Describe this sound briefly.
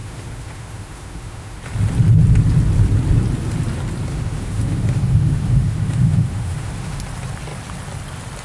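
Steady rain with thunder.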